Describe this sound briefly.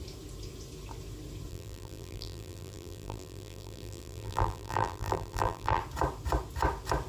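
Kitchen knife chopping garlic cloves on a plastic cutting board.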